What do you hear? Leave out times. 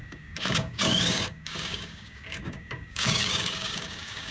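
Cordless drill spinning strut-top nuts off through a socket on an extension, in three separate runs.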